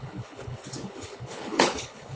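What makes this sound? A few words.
paper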